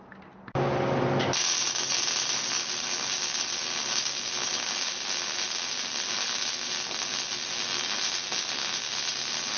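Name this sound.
welding arc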